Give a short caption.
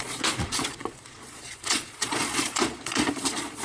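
Bamboo being split and trimmed with machetes: irregular sharp knocks, cracks and wooden clatter, coming in clusters with short pauses.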